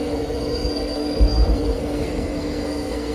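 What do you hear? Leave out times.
Remote-controlled Liebherr 954 model excavator's motor drive whining steadily as it digs, with a high thin whine over a lower hum.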